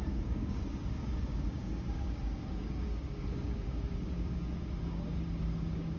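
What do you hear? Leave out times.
Steady low rumble and engine hum inside the cabin of a Boeing 737-800 with CFM56-7B engines, heard from a forward seat.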